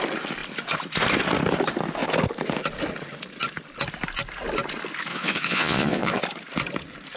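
Steel ice chisels chopping and chipping ice to reopen a fishing hole: about a dozen sharp, irregular knocks, with crunching scrapes of broken ice in between.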